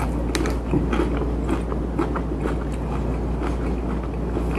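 A person chewing a breaded fried chicken strip close to the microphone: faint, irregular mouth clicks and crunches.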